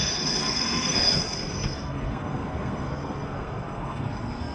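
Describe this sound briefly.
Electric motor and gear drive of a 1/10 scale RC rock crawler whining at high pitch as it climbs out of a muddy puddle.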